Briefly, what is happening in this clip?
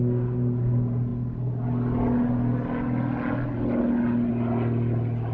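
Small propeller aerobatic plane's engine and propeller droning overhead. The pitch climbs gently.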